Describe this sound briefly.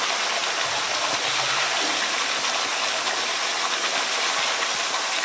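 Steady rushing of running water, an even hiss that holds at one level throughout.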